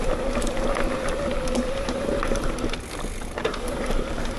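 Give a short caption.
Mountain bike rolling along a dirt trail: tyres crunching over the ground, with frequent knocks and rattles from bumps and a faint steady hum.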